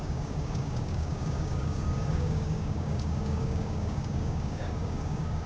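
Inside a bus travelling at speed: a steady low rumble of engine and road noise.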